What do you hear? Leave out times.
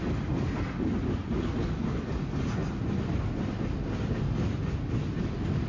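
Freight cars rolling past on steel wheels: a steady rumble with clickety-clack as the wheels cross rail joints.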